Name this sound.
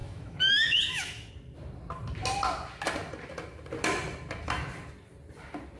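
monkey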